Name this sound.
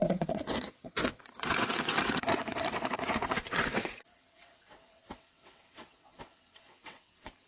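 splashing water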